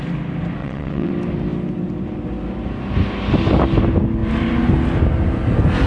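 A small boat's engine running under way, with wind buffeting the microphone and water noise; the engine note rises about three and a half seconds in.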